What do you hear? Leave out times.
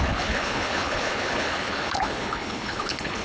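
Splashing water as a largemouth bass is let back into the lake.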